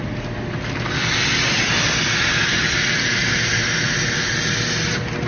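Compressed oxygen hissing out of a hose into a plastic fish-shipping bag, filling the bag with oxygen before it is sealed. The hiss starts about a second in, holds steady, and cuts off suddenly shortly before the end.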